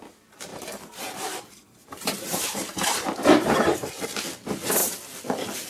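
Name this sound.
plastic wrap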